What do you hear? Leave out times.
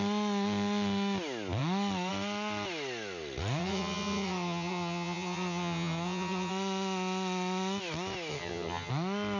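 Ported Stihl 500i fuel-injected two-stroke chainsaw running at full throttle, its pitch wavering and sagging as it cuts into wood. Several times the revs dip sharply and climb straight back up.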